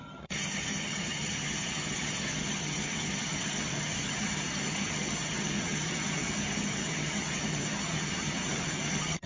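Kochi Metro train moving along a station platform: a loud, steady rumble and rush of noise that starts abruptly about half a second in and cuts off abruptly near the end.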